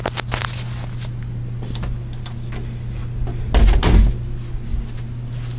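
Clicks and knocks of a closet door being handled and opened, the loudest a deep knock with rustling about four seconds in, over a steady low hum.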